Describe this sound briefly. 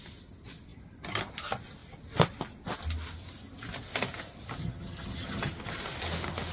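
Dry grass and weeds being pulled up by hand and stuffed into a woven plastic bag: irregular rustling, crackling and tearing.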